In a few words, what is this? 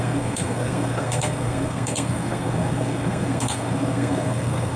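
computer mouse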